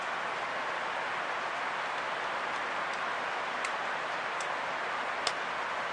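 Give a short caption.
Steady hiss of rain, with a few sharp clicks from handling the Canon 60D camera body.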